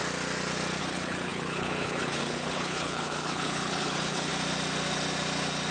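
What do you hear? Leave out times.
A 1993 Sears Craftsman lawn tractor's 14 hp Kohler OHV engine running at a steady, even speed as the tractor is driven around on ice.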